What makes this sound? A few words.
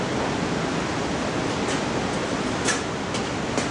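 rain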